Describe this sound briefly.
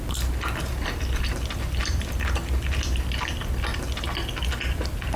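Close-up eating sounds: spoonfuls of rice soaked in ramyeon broth slurped and chewed.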